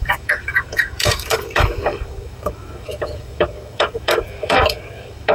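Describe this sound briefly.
Sparse, irregular light clicks and taps of a hot glue gun being handled and its trigger worked against a plastic speaker enclosure.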